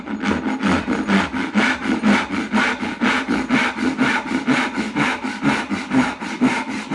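Lie-Nielsen rip-cut dovetail saw cutting into a wooden board: a steady run of quick, even back-and-forth strokes that starts about a third of half a second in and stops near the end.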